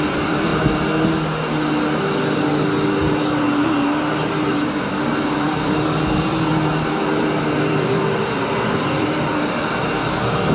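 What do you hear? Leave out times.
Royal commercial upright vacuum cleaner running steadily with a motor hum as it is pushed back and forth over carpet, pre-vacuuming dry soil before the carpet is cleaned.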